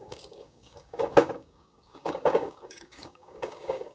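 Eating sounds: a utensil knocking and scraping against the stone mortar (coet) that holds the spicy tofu, with bits of chewing. They come in four or five short separate bursts, the loudest about one and a half seconds in.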